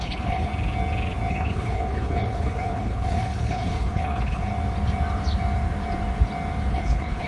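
Outdoor ambience beside a field: a steady low rumble with a constant mid-pitched tone running underneath, and scattered short high chirps.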